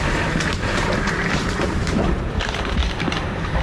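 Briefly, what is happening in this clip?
A 4x4 vehicle running at low speed on a rough off-road trail, its engine a steady low rumble under frequent sharp knocks and clatters from the rough ground.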